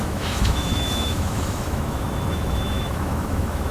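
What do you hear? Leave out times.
A steady low rumble of room noise, with a marker writing on a whiteboard over it: a few stretches of faint thin squeak and two faint taps.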